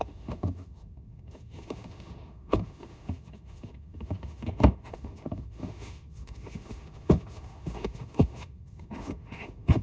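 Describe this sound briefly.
Handling noises.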